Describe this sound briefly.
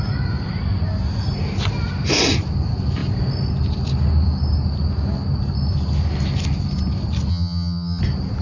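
Crickets chirping steadily over a low hum.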